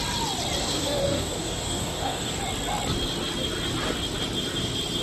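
Insects chirring faintly and steadily as a high, thin drone, with faint distant voices now and then.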